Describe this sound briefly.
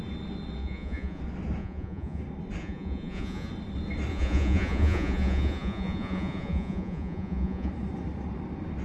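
A city tram heard from inside the passenger saloon while it runs: a steady rumble of wheels on rails and running gear.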